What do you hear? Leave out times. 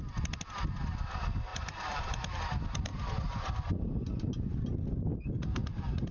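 Golf cart rattling on a rough dirt track.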